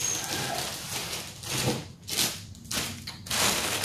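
Thin plastic shopping bag rustling and crinkling in uneven bursts as hands rummage through it, with a couple of brief lulls near the middle.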